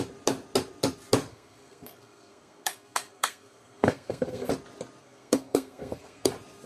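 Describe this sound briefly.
Small ball-peen hammer tapping the steel clamp bracket of a small EI-core transformer to seat it tight on the laminations.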